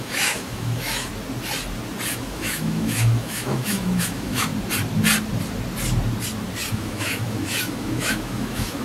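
Natural sponge wiped back and forth over the surface of an unfired clay plate: a faint, rhythmic scratchy swishing, about two to three strokes a second, a little quicker in the middle.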